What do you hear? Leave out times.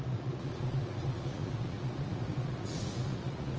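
VIA Rail passenger train with P42DC diesel locomotives starting to pull slowly out of the station.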